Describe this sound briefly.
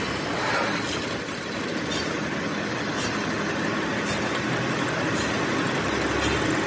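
Metal lathe running steadily while a twist drill bores into a spinning steel workpiece, a continuous machine hum mixed with the noise of the cut.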